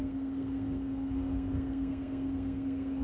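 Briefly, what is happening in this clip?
Steady hum of ship machinery at one unchanging pitch over a low rumble.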